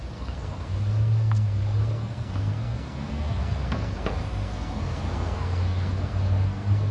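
Street traffic: a motor vehicle's engine running close by as a steady low hum, which grows louder about half a second in and again near the end, over general road noise.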